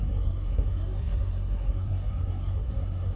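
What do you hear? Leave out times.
Diesel semi-truck engines idling: a steady low rumble.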